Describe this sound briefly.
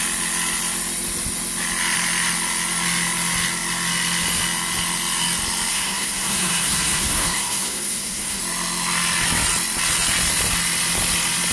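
Parkside 12 V cordless reciprocating saw, mounted blade-up under a homemade table as a precision scroll saw, running steadily.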